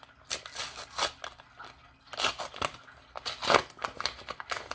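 A Pokémon trading-card pack's crinkly wrapper being torn open and crumpled by hand, in several short irregular rustling bursts, loudest a little past the middle.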